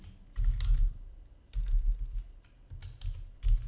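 Typing on a computer keyboard: keystroke clicks in several short bursts, each burst carrying dull low thuds from the keys bottoming out.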